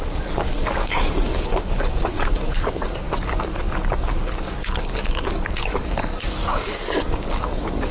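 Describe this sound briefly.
Close-miked chewing and biting of spice-coated skewered food, full of wet mouth clicks.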